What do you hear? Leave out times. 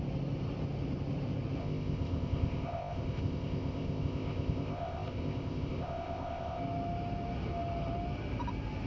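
Cessna TR182's engine and three-blade propeller running at low power with wind rushing past, through the landing flare and rollout.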